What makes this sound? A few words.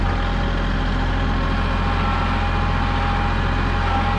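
tractor engine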